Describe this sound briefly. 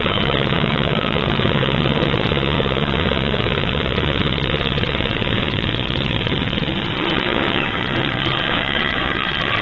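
Three-cylinder compressed-air engine of a converted lawnmower running.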